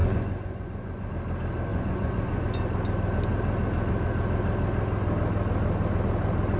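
Massey Ferguson 95X tractor's diesel engine running steadily with a low, even note; it dips slightly about half a second in, then holds.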